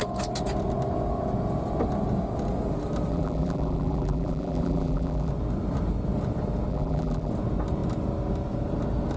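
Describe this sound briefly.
A car driving slowly over a rough dirt track, heard from inside the cabin: a steady low rumble of engine and tyres, with scattered clicks and knocks from the uneven surface.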